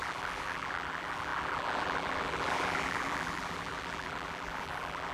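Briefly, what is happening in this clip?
Freight train of hopper wagons rolling past.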